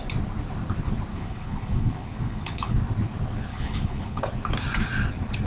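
A few faint computer mouse clicks, several in close pairs, spaced a second or two apart over near silence, as points of a spline are placed in a CAD sketch.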